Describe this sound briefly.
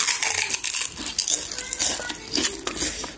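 Spoons and dishes clinking and clattering: a quick, irregular run of light clinks.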